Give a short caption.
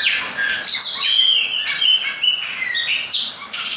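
Caged chopi blackbirds singing: loud, varied whistled notes and rapid chattering phrases in bouts, with short pauses between them, over a steady background hiss.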